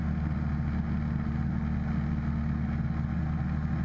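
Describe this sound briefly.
Hovercraft engine and fan running steadily while the craft cruises over water; the engine's tone shifts abruptly a few times.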